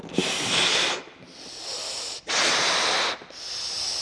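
A person blowing up a latex balloon by mouth. There are two long, loud breaths of air into the balloon, about half a second in and near the middle, with quieter breaths drawn in between.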